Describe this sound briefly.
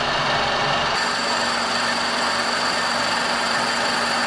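Kearney & Trecker horizontal milling machine slab milling cast iron with an arbor-mounted helical milling cutter. The cutter grinds steadily through the cut over the hum of the machine's drive.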